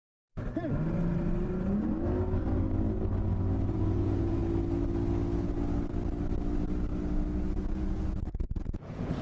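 Bass boat's outboard motor running at speed, its pitch climbing over the first couple of seconds and then holding steady, with wind and hull noise. It starts about half a second in and breaks off briefly near the end.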